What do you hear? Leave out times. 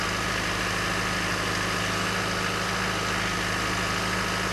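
John Deere 4066R compact tractor's diesel engine running steadily as it drives.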